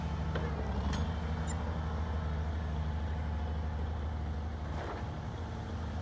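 Oliver farm tractor's engine running steadily as the tractor drives slowly across gravel, with a few light clicks between about a half and one and a half seconds in.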